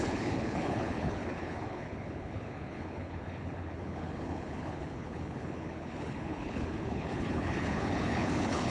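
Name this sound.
ocean waves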